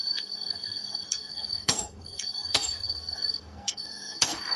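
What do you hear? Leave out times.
Hammer blows on a handled forging tool set on red-hot steel over an anvil: four heavy strikes with a few lighter taps between, each leaving the steel ringing with a high, lingering tone.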